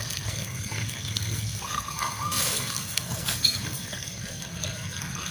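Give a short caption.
Puppies eating cooked rice from a metal tray, chewing and smacking steadily. A few sharp clicks come as they knock against the tray.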